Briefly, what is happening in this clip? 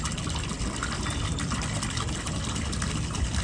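Steady stream of water splashing into the lake from a discharge outlet in a 53-foot Carver motor yacht's hull, over a faint steady low hum.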